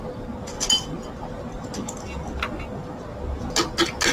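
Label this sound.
cereal and spoon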